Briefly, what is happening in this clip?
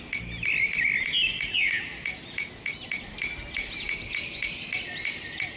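Birds chirping.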